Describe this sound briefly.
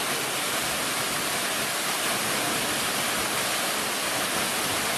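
Rushing water, a steady unbroken noise.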